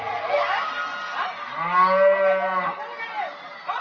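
A human voice drawn out into one long call of about a second, starting a little under two seconds in, pitched and arching slightly up and then down, like a mock moo. Shorter bits of voice come before it.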